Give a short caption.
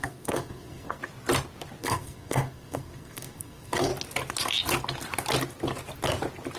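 Clear slime with heart-shaped sequins being squeezed, stretched and poked by hand, giving a run of irregular sharp pops and clicks.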